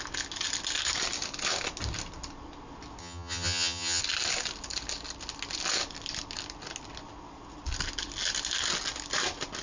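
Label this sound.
card pack wrapper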